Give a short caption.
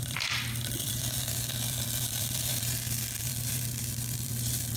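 Butter melting and sizzling in a small stainless steel saucepan of warm oil as the pan is swirled.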